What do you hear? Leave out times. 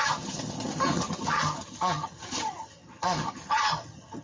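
Short, pitched honking animal calls, about nine of them, several coming in close pairs.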